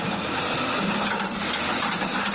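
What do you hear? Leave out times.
Hyundai 220-9S crawler excavator's diesel engine running under hydraulic load.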